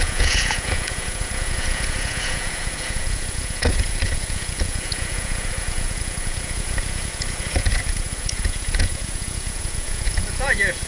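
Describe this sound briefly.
Mountain bike ridden down a bumpy dirt track, heard from a camera on the bike: a steady rumble of wind and tyres on the microphone, broken by sharp knocks and rattles as the bike hits bumps.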